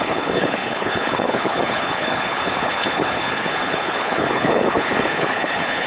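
Jet engines of a landing Airbus A320 running during its runway roll-out: a steady rushing noise with a faint high whine, getting louder near the end.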